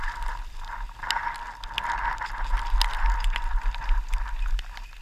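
Mountain bike running fast down a rocky dirt trail: a steady hiss of tyres on wet gravel with frequent clicks and rattles from the bike, and wind rumbling on the microphone. A sharp knock comes about five seconds in.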